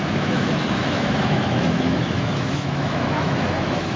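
Busy street-market ambience: a steady hubbub of many distant voices mixed with traffic noise.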